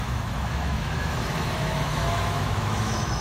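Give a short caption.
Diesel engine of a refuse recycling truck running with a deep, steady low rumble.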